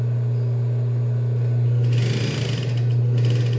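Industrial lockstitch sewing machine sewing a seam: its motor hums steadily throughout, with short runs of rapid stitching as the fabric is fed under the needle, the loudest about two seconds in.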